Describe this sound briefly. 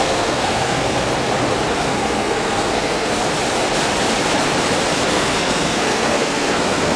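Automatic tunnel car wash running on a car.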